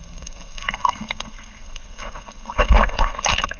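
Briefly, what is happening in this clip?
Muffled underwater sound picked up by a camera held below the water's surface: water moving and sloshing around it.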